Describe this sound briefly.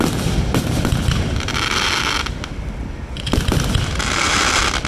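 Aerial fireworks shells bursting overhead in quick succession, with many sharp bangs and short patches of hissing.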